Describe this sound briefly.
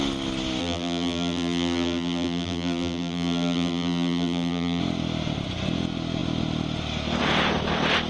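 Honda CRF450 supermoto's single-cylinder four-stroke engine on track, revs climbing repeatedly under acceleration and dropping sharply at gear changes and as it slows for corners, over a steady hiss.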